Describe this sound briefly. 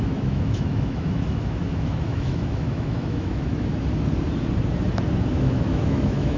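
Steady city road traffic: a dense low rumble of cars and buses.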